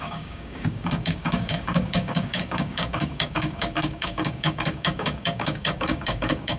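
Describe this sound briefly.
Wooden climbing-monkey automaton working its way down a square wooden dowel.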